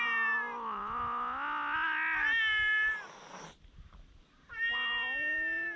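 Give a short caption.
Two stray cats yowling at each other in a fight.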